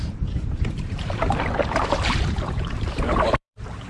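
Wind rumbling on the microphone with people laughing; the sound cuts out suddenly near the end, then returns quieter.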